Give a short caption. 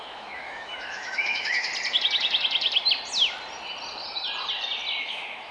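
Forest ambience.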